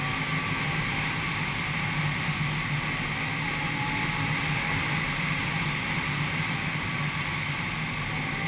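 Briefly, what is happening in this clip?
Can-Am Renegade 800 ATV's V-twin engine running hard at speed on a dirt road, its pitch rising and falling a little with the throttle.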